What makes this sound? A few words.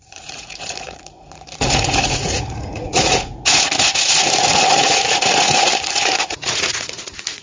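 aluminum foil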